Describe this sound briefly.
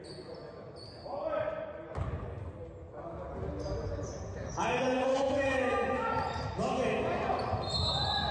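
Basketball bouncing on a hardwood gym floor during play, with players' and spectators' voices calling out at intervals and echoing in the large hall.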